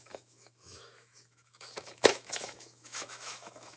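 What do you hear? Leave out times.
A plastic VHS clamshell case being handled and turned over: irregular rustling and scraping.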